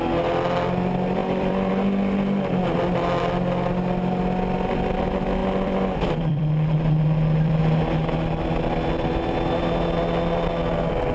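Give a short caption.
Rally buggy's engine under load at speed, heard from inside the cockpit over tyre and wind noise. Its pitch climbs and falls with the throttle and gear changes.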